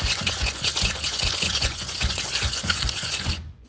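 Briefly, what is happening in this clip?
Ice rattling hard inside a two-piece stainless steel tin-on-tin cocktail shaker, shaken with a fast, even rhythm. This is the wet shake with ice that follows the dry shake of an egg-white sour.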